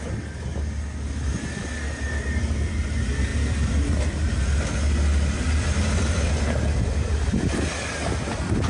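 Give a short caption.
Lifted Jeep Wrangler JK Unlimited rock crawling: the engine runs low and steady under load.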